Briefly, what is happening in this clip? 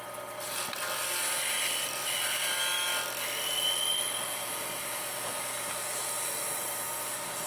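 Wood lathe running with a steady motor whine.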